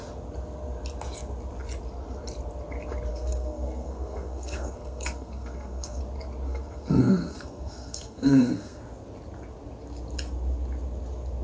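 A man chewing a mouthful of spicy instant noodles, with soft small mouth clicks, and two short hums from his throat at about 7 and 8 seconds in.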